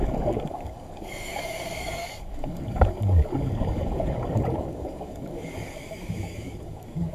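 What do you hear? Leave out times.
Underwater sound of a scuba diver's regulator.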